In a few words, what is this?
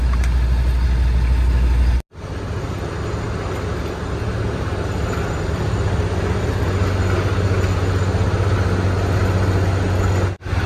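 excavator engine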